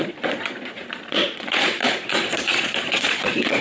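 A cardboard advent calendar door being pried open by fingers: a rapid, irregular run of sharp clicks and snaps of card, loudest a little past the first second.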